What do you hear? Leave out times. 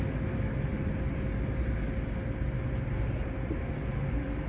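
Inside a standing tram: a steady low rumble with a constant hum, and road traffic passing outside.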